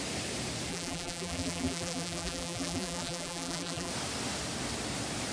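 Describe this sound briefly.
Small waterfall pouring into a rocky river pool: a steady rush of falling and churning water.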